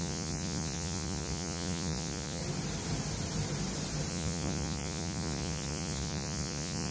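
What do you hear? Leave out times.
Steady hiss of a compressed-air paint spray gun spraying panels, over a steady low hum.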